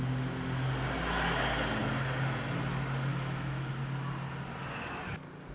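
A motor vehicle's engine running with a steady low hum and road noise, swelling briefly about one and a half seconds in. It cuts off suddenly near the end.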